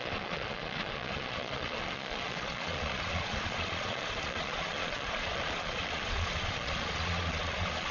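Steady rush of water running in a creek that is still mostly under ice.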